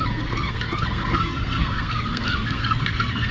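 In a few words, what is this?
birds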